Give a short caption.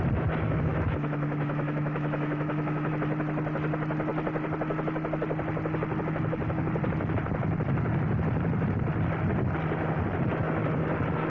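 Helicopter in flight, its rotor blades beating rapidly over a steady engine whine.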